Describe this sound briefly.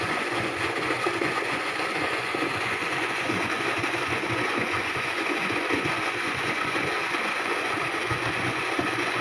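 A water pump's motor running steadily, with no change in pace.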